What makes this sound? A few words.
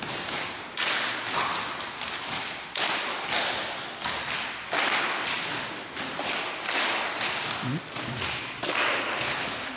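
footsteps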